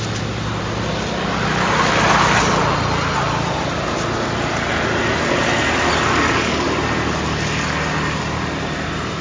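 Passing traffic: a vehicle swells and fades about two seconds in, and another around six seconds, over a steady low engine hum.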